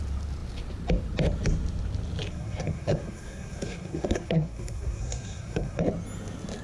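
Rubber foot pocket being pried and peeled off a glued carbon-fibre fin blade with a thin metal pick, giving irregular crackles and pops as the glue bond gives way, the sound of air trapped between the glued layers.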